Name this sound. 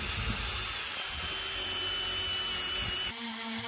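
power tools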